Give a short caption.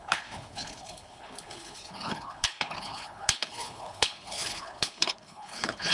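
A sledgehammer striking red-hot leaf-spring steel on a steel post anvil while it is forged into a long knife blade.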